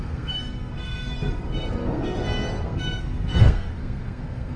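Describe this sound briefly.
BART train rumbling steadily at speed.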